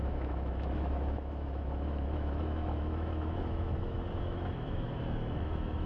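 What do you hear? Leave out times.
Honda XR250 Baja's single-cylinder four-stroke engine running under way, its pitch climbing again and again as it pulls through the gears, over a heavy wind rumble on the microphone.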